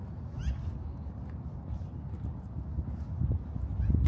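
Footsteps scuffing along a gritty winter sidewalk over a steady low city rumble, with faint ticks of grit underfoot and a brief high rising chirp about half a second in.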